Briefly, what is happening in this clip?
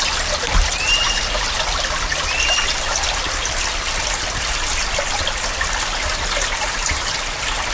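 Shallow creek water trickling over rocks.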